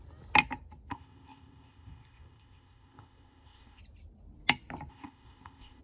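Wooden pieces set down and knocking on wood: two sharp knocks about four seconds apart, each followed by a few lighter clatters, over a faint low hum.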